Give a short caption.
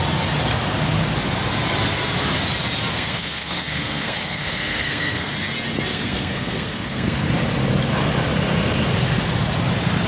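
Heavy city street traffic heard from a moving two-wheeler.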